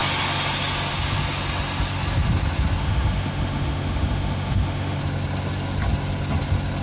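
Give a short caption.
A car engine idling steadily after a brief drop-out.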